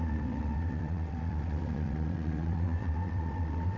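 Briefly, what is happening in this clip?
A pilot boat's engines running hard, heard from inside the wheelhouse.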